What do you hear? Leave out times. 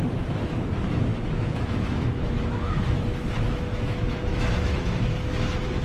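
Eiffel Tower elevator car running up its shaft: a steady low mechanical rumble with a faint, steady whine through most of it.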